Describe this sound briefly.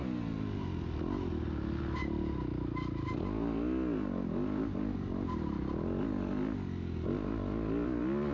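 A 250 cc dirt bike engine under racing load, its pitch climbing and dropping again and again as the throttle is opened and closed.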